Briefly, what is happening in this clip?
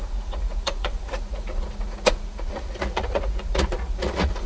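Irregular plastic clicks, taps and knocks as a car's gauge cluster is handled and seated into the bare dashboard frame, over a steady low hum.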